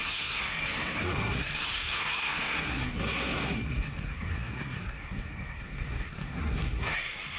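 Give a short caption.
Freefall wind rushing over a GoPro camera's microphone, a loud steady blast of air with gusty buffeting.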